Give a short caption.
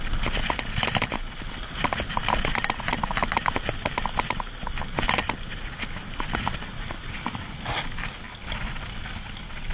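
Mountain bike rattling and clattering as it rolls fast over a loose gravel track and onto rocky singletrack, with tyres crunching on stones. There are several louder stretches of dense clatter over rough ground.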